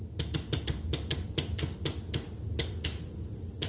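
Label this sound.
relay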